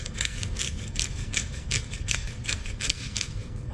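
Hand pepper mill grinding black pepper: a quick series of rasping cranks, about three a second, that stops shortly before the end.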